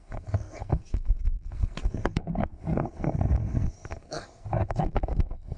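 Handling noise from a camera being turned around and repositioned: irregular rubbing, knocking and rumbling right against its microphone.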